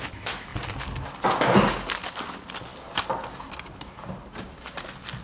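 Newspaper bedding rustling and crinkling as a young eastern gray squirrel scrambles about its cage, with irregular clicks and taps, loudest about a second in.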